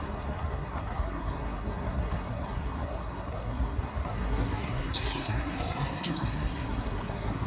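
Steady low outdoor rumble, with small birds chirping briefly about halfway through and again near the end.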